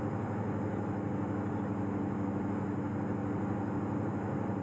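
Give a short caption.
The Diamond DA42's twin engines and propellers drone steadily in the cabin on final approach, a constant low hum that does not change in pitch or level.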